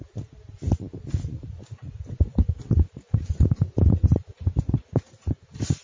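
Clear adhesive tape being handled and pressed down onto a wooden table edge: a run of irregular crinkles, taps and knocks, some sharp and fairly loud.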